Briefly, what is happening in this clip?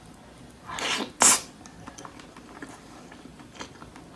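Close-up chewing of strawberry cheesecake with a graham-cracker crust: soft, wet mouth sounds with many small clicks.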